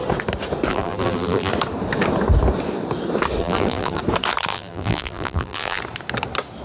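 Footsteps crunching irregularly on a rough trail, with a quieter stretch in the second half broken by sharp crunches.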